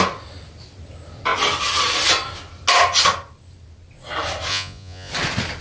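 Two steel plastering knives scraped against each other, working plaster off one blade onto the other: several short scrapes with a sharper knock about three seconds in.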